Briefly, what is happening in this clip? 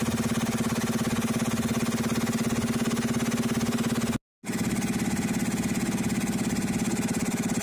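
Tractor-driven piston air compressor running steadily off the tractor's PTO shaft through V-belts, together with the tractor engine's steady hum.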